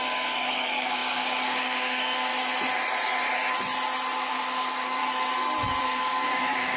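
Philips HP8126 hair dryer running at its highest of three speeds: a steady, noisy rush of air with a motor whine held at one pitch. A brief low thump about six seconds in.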